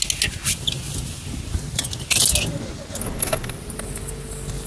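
Scattered small clicks and taps with a louder rustle about two and a half seconds in: handling noise from a phone held up to film.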